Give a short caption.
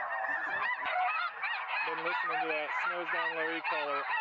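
Snow geese calling.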